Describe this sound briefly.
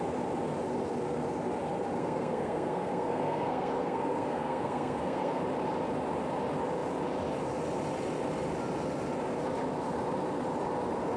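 Cabin running noise of a ČKD Tatra RT8D5M light-rail car in motion: a steady rumble of wheels on rail with the low hum of the traction drive.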